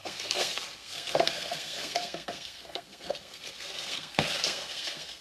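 Trading cards and their packaging being handled, a steady rustling with scattered light ticks and one sharper tap about four and a half seconds in.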